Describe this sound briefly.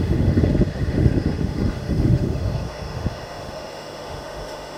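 Tassimo pod machine brewing: its pump runs with a steady hum as hot water streams into a paper cup.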